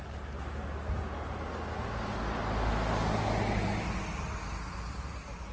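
A road vehicle passing by: its tyre and engine noise swells to a peak about three seconds in, then fades.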